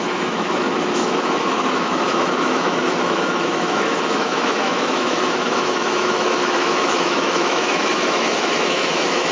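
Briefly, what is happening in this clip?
Diesel engine of a Sri Lankan diesel multiple unit's power car idling while the train stands at the platform: a loud, steady hum that holds one pitch.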